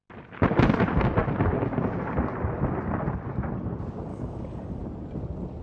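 A sudden crackling rumble, thunder-like, that starts about a third of a second in, is loudest in its first second and slowly dies away, ending in a sharp click.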